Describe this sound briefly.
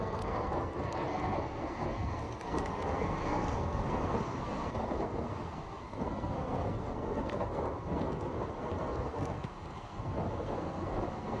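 Wind blowing hard across the microphone in gusts, with ocean surf beneath.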